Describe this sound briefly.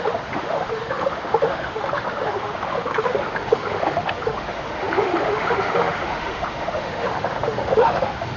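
River water flowing and lapping close to the microphone.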